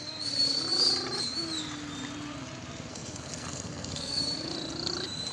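A child's voice making long, slowly wavering humming sounds in imitation of a working truck engine.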